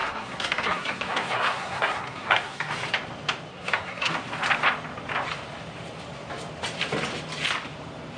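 A large sheet of brown kraft paper rustling and crinkling as it is handled and laid flat, in uneven crackles; near the end the heat press platen is pulled down shut with a few sharper knocks.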